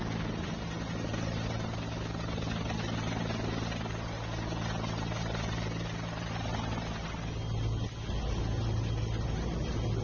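Helicopter running with its rotors turning, a loud, steady rotor and engine noise that starts abruptly. About seven seconds in it dips briefly and then goes on with a deeper pulsing.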